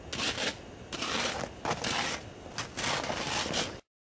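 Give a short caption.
A stick scraping and jabbing into crusty snow.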